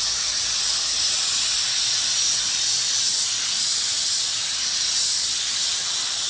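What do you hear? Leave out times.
Airbrush spraying paint.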